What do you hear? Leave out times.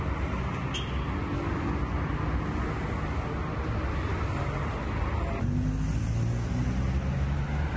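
Street traffic.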